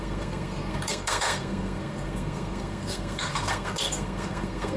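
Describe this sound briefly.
Irregular light clicks and metallic clinks of aluminium LED backlight strips and a small tool being handled against the sheet-metal backplate of an LCD TV during strip replacement.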